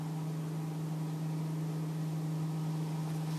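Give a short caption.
A steady low hum.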